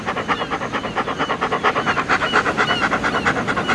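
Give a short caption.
A dog panting quickly and steadily, breath after breath, without a pause.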